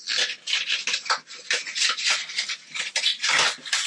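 Memory card's plastic blister pack being crinkled and torn open by hand: a quick, irregular run of crackles and scrapes starting just after the beginning.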